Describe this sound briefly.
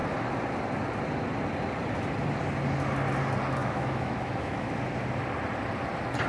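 SEG 2.0 industrial sliding-gate motor running steadily as the heavy steel gate rolls along its track, a continuous mechanical rumble with a faint hum.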